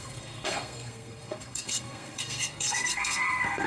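Butcher's cleaver chopping goat meat on a wooden chopping block: one sharp chop about half a second in, then a run of short knocks and scrapes as the blade and meat are handled on the block.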